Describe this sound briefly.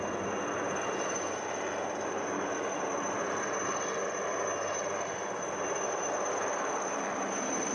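Sud Aviation SE 3160 Alouette III helicopter hovering and flying low: the steady high whine of its Turbomeca Artouste turboshaft over dense, even rotor and engine noise.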